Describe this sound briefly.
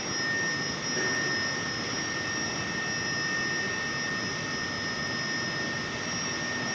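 Food-processing line running: steady machinery noise from its motors, pumps and blowers, with a constant high whine over the churn of liquid in the processing tanks.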